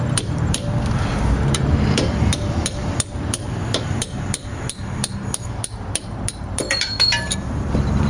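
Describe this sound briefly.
Hammer striking a steel punch to drive the brake-pad retaining pin out of a 2005 VW Touareg rear brake caliper.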